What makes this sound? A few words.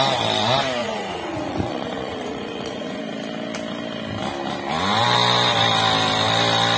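chainsaw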